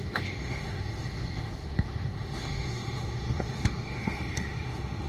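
A football being kicked: three sharp thumps of boot on ball about a second and a half apart, with a few fainter knocks between, over a steady low background rumble.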